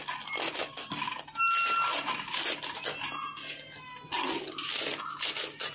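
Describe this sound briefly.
A kitchen knife chopping ponnanganni cheera stems and leaves against a stainless steel plate, with quick, irregular crunchy cuts.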